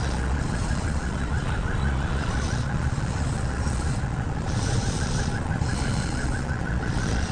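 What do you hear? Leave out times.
Motorcycle engines idling in stopped traffic.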